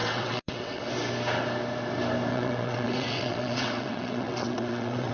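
Garage door opener motor running as it raises a metal overhead garage door: a steady hum that stops shortly before the end. The sound cuts out for an instant under half a second in.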